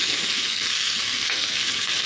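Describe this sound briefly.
Freshwater fish frying in hot oil in a pan: a steady, even sizzle.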